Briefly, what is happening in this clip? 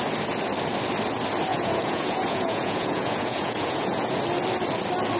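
Flash-flood water rushing steadily across a road, a continuous even roar of turbulent flow.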